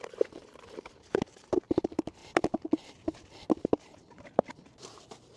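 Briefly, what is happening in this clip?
A flexible corrugated plastic downspout extension being handled, stretched and bent by hand.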